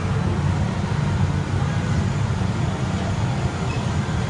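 Steady low background rumble, with no distinct events.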